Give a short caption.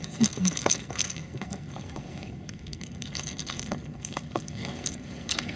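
Handling noise as a hard-plastic jerkbait's hooks are worked free of a pike's jaw.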